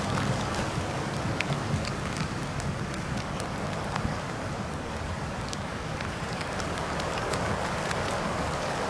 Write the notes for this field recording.
Going back to my hone from daily walk.